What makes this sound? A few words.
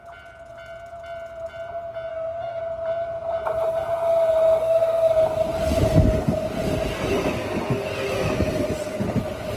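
train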